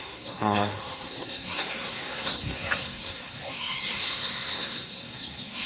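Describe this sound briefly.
Birds chirping: many quick high chirps repeating all through.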